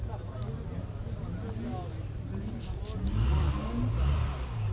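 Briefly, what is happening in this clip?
Rally car engine revving.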